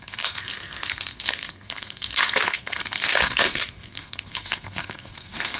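Crinkling and tearing of a Digimon Card Game booster-pack wrapper being opened by hand, a run of crackles with the loudest rips about two and three seconds in.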